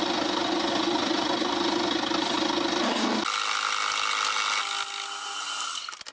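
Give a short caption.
Budget milling machine running with its cutter taking a cut across a solid cast-iron steam cylinder block.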